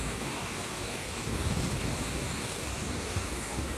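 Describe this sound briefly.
Steady rush of floodwater spilling over a concrete weir.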